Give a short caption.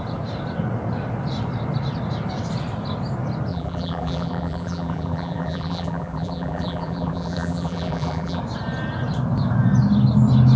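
Birds calling and chirping: many short, high calls.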